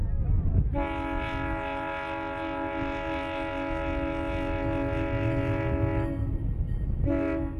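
Wisconsin & Southern diesel locomotive sounding its air horn: one long steady blast lasting about five seconds from about a second in, then a short blast near the end. A low rumble from the moving train runs underneath.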